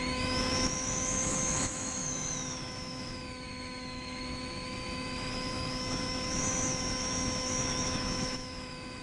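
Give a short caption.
EasyStar model plane's brushless electric motor and propeller whining in flight, with air rushing past the onboard camera's microphone. The whine's pitch rises and falls.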